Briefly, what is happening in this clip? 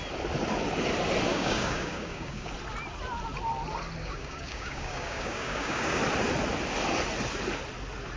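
Small Baltic Sea waves breaking and washing up the sandy shore.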